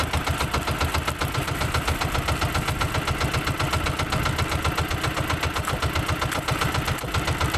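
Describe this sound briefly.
The inboard engine of an outrigger banca boat running steadily, with a fast, even chugging beat.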